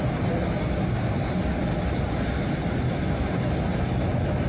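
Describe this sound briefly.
Airliner jet engines running: a steady, loud, low engine noise across the airfield.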